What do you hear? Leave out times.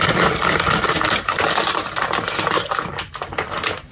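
Plastic fishing-lure packaging being handled: a fast, uneven run of small crackles and clicks.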